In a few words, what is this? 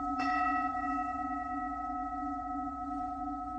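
bell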